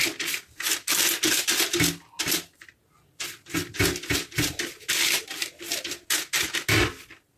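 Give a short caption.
Silicone pastry brush swept quickly back and forth over baking paper, spreading melted butter: a fast run of scratchy strokes.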